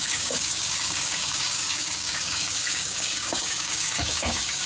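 Steady hiss of oil sizzling in a frying pan, with a few light knocks near the end.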